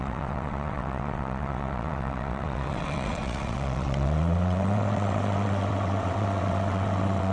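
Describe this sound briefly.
Diesel engine of a Junttan PM 25H crawler pile-driving rig idling.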